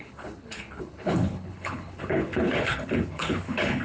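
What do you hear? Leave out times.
Close-up eating noises.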